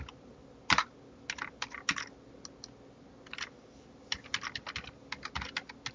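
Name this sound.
keyboard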